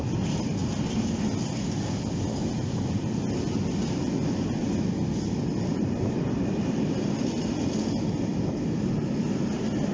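Freight train of empty stake wagons passing close by: a steady rumble of wheels on the rails, with a few faint clicks.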